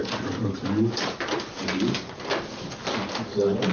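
Paper ballots being unfolded and handled, giving a scatter of short, crisp paper crackles, with low murmured voices under them.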